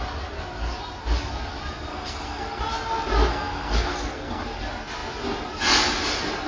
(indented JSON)
{
  "title": "Egyptian Clashes",
  "date": "2011-01-28 13:07:00",
  "description": "After the friday 28 muslim prayer people started to protest against the 30 years regime. Here the clashes between people and police.",
  "latitude": "31.19",
  "longitude": "29.90",
  "altitude": "15",
  "timezone": "Africa/Cairo"
}